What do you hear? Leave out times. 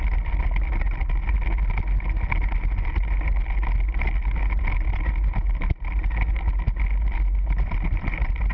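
Wind buffeting the microphone of a bike-mounted camera in a steady deep rumble, mixed with the running noise of a mountain bike's tyres on loose volcanic cinder gravel during a fast descent.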